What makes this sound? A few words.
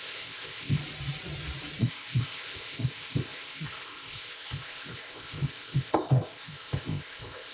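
frying garlic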